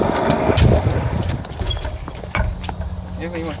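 Stunt scooter on concrete skatepark obstacles: a rough rolling sound, then a sharp hard knock about a second in and a second, lighter knock past the middle.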